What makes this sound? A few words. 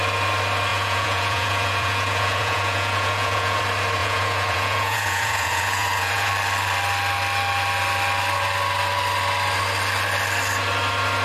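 lathe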